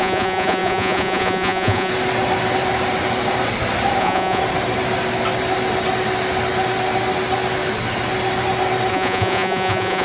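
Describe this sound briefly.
Johnford VMC1300HD vertical machining center's axis drives running as the axes traverse: a steady two-note whine over a constant machine hum.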